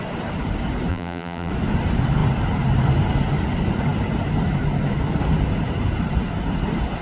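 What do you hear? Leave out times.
Steady noise of road traffic and floodwater.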